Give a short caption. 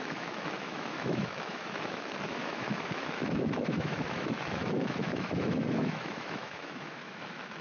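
Steady hiss of heavy rain together with swollen, fast-flowing floodwater rushing in a creek.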